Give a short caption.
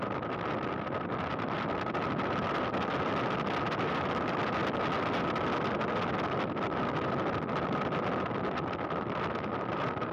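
Motorcycle riding along a road: a steady engine drone with a high whine over it, and wind rushing on the microphone.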